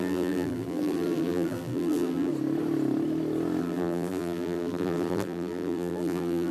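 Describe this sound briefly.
Quad (ATV) engine running under load while riding over rough snowy ground, its pitch rising and falling repeatedly as the throttle is worked.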